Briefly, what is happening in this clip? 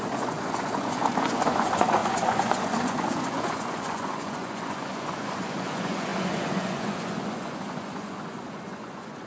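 Car in motion: a steady rumble of tyres and engine that swells and fades several times.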